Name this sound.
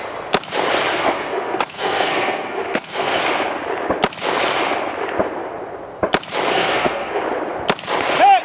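rifle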